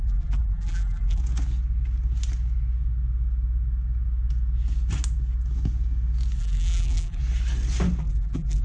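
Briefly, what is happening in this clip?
A taped cardboard box being worked open.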